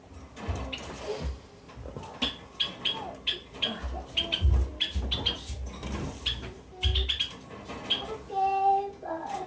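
Low thuds and rustling of bedding as a person climbs off a bed and moves about, mixed with many short high chirps. There is a brief vocal sound near the end.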